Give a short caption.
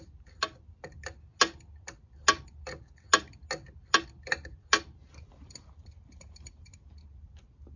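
Sharp metallic clicks from hand tools working on the pin of a backhoe blade's hydraulic cylinder: a few scattered clicks.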